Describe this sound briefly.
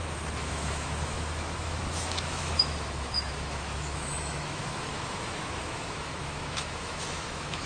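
Slow road traffic: car engines running at low speed.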